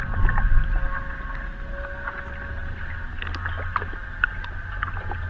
Listening arriving boat through underwater microphone